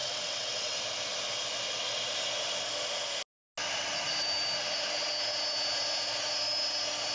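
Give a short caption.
CNC router spindle whining steadily as its bit cuts a car outline into a fibreboard panel, over the noise of cutting.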